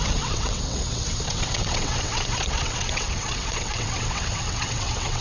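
Baitcasting reel being cranked to reel in a small hooked fish, with a run of light ticks and rattles from the reel and line over low handling rumble. A steady high insect trill goes on behind it.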